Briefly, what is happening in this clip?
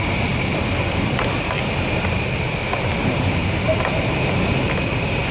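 Steady chorus of crickets trilling.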